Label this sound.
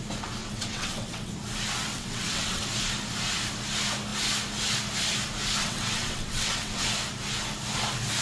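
contact paper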